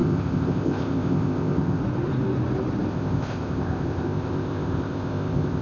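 New York City subway train standing at a station platform, its equipment giving a steady low hum under a wash of station noise, with a few faint clicks.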